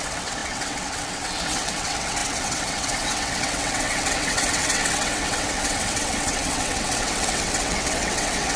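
Class 47 diesel locomotive's Sulzer V12 engine running as the locomotive approaches slowly, a steady low rumble getting gradually louder.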